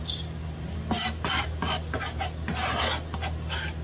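Gloved hand brushing and scraping crushed walnut crumbs across a plastic cutting board in short, irregular strokes, with a few light knocks, over a steady low hum.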